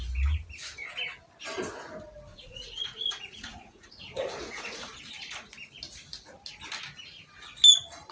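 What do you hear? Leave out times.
Turkey poults peeping: many short, high chirps scattered throughout, some sliding in pitch, with occasional clicks and two brief low rumbles.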